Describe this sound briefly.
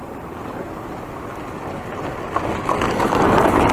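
A car passing close by in the opposite direction.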